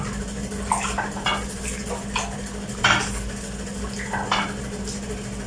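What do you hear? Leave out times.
Silicone spatula stirring milk and boiled wheat grains in a pot, giving a few light knocks and scrapes against the pot at irregular intervals. A steady low hum runs underneath.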